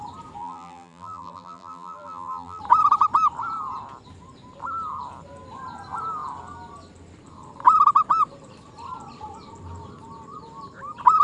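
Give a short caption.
Female zebra dove (perkutut) calling over and over: soft rolling coos.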